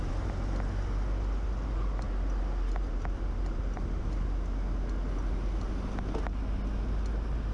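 Steady low rumble of a bicycle riding along a city street, heard through a handlebar-mounted action camera: wind and road noise on the microphone, with car traffic alongside. A few light clicks sound here and there.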